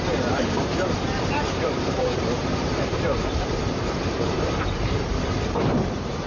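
Steady outdoor street noise with indistinct crowd voices, and a loud thump about five and a half seconds in. Near the end the sound cuts abruptly to a quieter room, and a few sharp clicks follow.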